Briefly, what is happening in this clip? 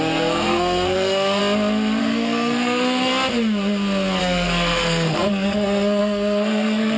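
Hillclimb race car engine, heard from inside the cabin, held at high revs under hard acceleration.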